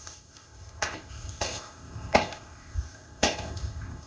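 Metal spoon stirring chopped fruit in a plastic bowl, knocking the bowl with about four sharp clicks.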